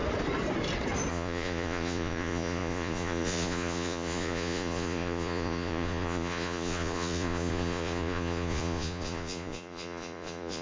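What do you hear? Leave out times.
Passenger coaches of a heritage steam train rolling past at close range, their wheels clicking over the rail joints.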